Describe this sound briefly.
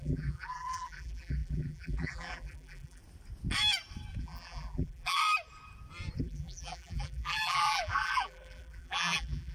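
A flock of domestic geese honking.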